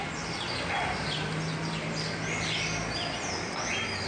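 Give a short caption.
Small birds chirping in quick, repeated short notes over a steady low background hum, with a few faint clicks.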